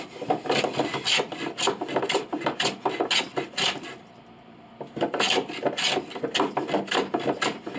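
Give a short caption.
A freshly sharpened hand plane shaving down tough old maple pinblock wood in rapid, rough scraping strokes.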